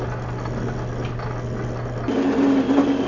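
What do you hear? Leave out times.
Metal lathe running and cutting a cast iron pulley.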